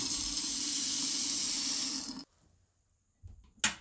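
Small metal casting grains poured from a scoop into the crucible of an electric melting furnace: a steady rushing rattle of metal beads that stops suddenly after about two and a half seconds. One sharp click near the end.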